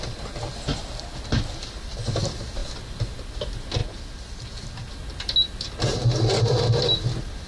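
Electric sewing machine stitching in a short run of about a second near the end, after a single click and faint handling sounds.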